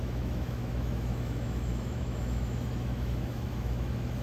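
Steady low hum and whoosh of commercial kitchen machinery, with a constant low drone and no change throughout.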